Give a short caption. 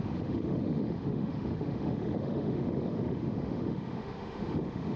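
A 70-ton rotator wrecker's diesel engine runs steadily, driving the boom hydraulics while the forklift hangs from the boom.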